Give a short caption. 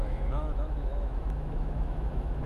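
Road and engine noise inside the cabin of a moving 1994 Jeep Cherokee: a steady low rumble with a low hum that comes and goes.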